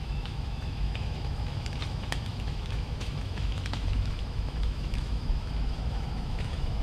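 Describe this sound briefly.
Acorns dropping from oaks and pattering onto dry leaf litter, a scattered run of sharp ticks that sounds like light rain. A low steady rumble and a thin steady high tone lie underneath.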